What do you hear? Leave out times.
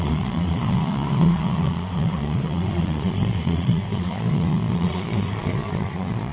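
City motorcycle and scooter traffic heard from among the riders: a steady rumble of small engines, with tyres hissing on a wet road.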